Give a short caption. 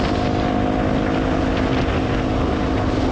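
Yamaha WR250R's single-cylinder engine running at a steady cruising speed, its pitch holding nearly level, with wind rushing over the microphone.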